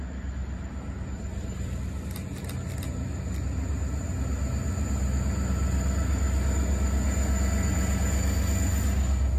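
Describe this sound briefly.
Diesel locomotive approaching and passing underneath.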